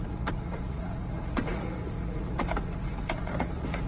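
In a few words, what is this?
car seat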